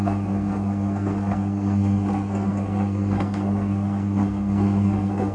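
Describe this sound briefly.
Front-loading washing machine drum turning in one direction.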